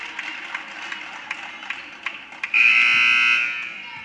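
Gymnasium scoreboard horn sounding once for about a second, a steady buzzing blare, near the end; before it, scattered thuds and taps of play on the court.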